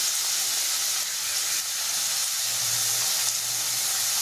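Pieces of shakarpara dough deep-frying in hot groundnut oil in a steel kadai: a steady, high sizzle from the bubbling oil.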